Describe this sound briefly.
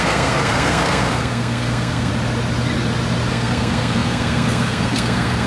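Outdoor ambience.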